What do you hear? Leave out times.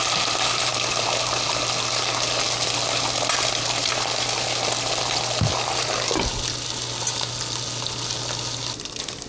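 Ham slices frying in oil in a non-stick frying pan: a steady sizzle with scattered sharp pops. The sizzle grows louder as eggs go into the hot oil.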